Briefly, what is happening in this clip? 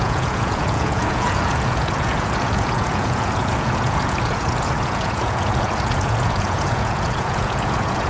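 Creek water trickling over a flat stone ledge and splashing into the pool below, a steady, unbroken sound.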